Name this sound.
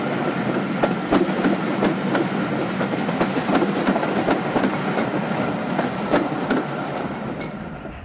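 steam train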